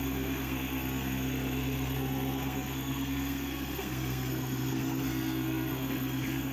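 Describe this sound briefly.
Hyundai R80-7 mini excavator's diesel engine running steadily as it digs, with a few sharp knocks of the bucket and stones.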